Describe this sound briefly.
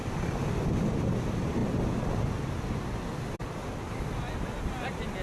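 Steady rushing roar of muddy floodwater pouring over a cliff as a waterfall.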